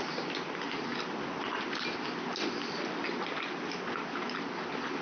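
Two people chewing mouthfuls of foie gras torchon on waffles, with a few small, sharp clicks scattered through.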